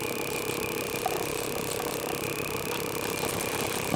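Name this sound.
plant handling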